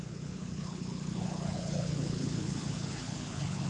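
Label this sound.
vehicle engine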